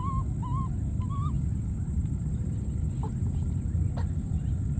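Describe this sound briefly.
Baby monkey giving short, rising-and-falling coo calls.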